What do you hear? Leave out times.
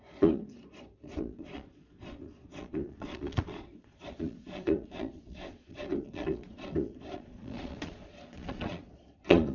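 Hand screwdriver turning screws out of the sheet-metal fan venturi flange of a boiler.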